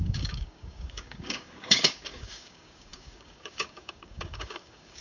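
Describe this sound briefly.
Metal clanks and clinks from a hive-weighing stand and hanging scale being set against a wooden beehive and the hive tipped back.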